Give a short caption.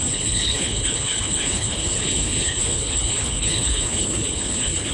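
Crickets and other night insects chirping in a steady high-pitched drone.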